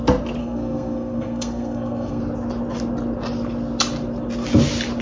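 Close-miked chewing of crunchy breaded shrimp: soft mouth smacks and a few short clicks, the loudest about four and a half seconds in, over a steady low hum.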